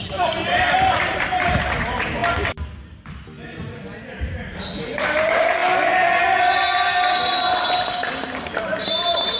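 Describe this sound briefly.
Basketball bouncing on a hardwood gym floor during play, with players' voices calling out across a large, echoing gym.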